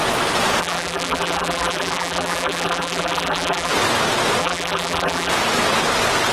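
Steady rain falling, an even hiss that keeps on without change.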